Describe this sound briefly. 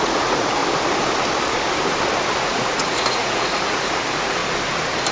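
Rushing water from a small waterfall and its current, a steady noise.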